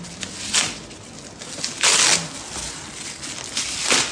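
Plastic wrapping torn and crinkled by hand while unwrapping: three short rips, the longest about two seconds in, with softer rustling between.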